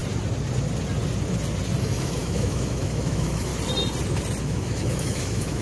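Steady outdoor urban background noise, mostly a low rumble, with no distinct sound standing out.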